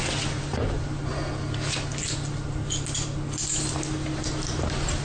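A few soft footsteps on a hard floor, the clearest about half a second in and another near the end, with scattered light metallic clinks and jingles, over a low steady room hum.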